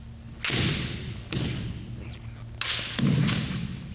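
Kendo exchange: sharp cracks of bamboo shinai strikes and stamping feet on a wooden gym floor. There are about five in all: one just under a second in, one at about a second and a half, and a cluster of three near the end. Each is followed by a shouted kiai or hall echo.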